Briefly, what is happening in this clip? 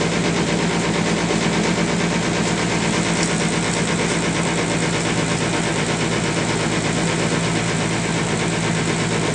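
Small passenger ferry's engine running steadily under way, heard from aboard as an even drone with a low hum.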